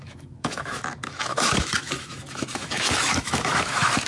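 Cardboard trading-card blaster box being handled and pulled open: irregular scraping and rustling of cardboard, with the loudest burst and a thump about one and a half seconds in.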